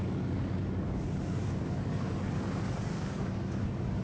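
BRDM armoured scout car's engine running steadily while driving, heard from on board, with wind buffeting the microphone.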